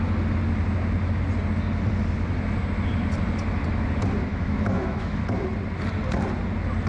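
Steady low hum of a running motor, with scattered light clicks and knocks in the second half as a knife cuts into a large sailfish lying on a steel floor plate.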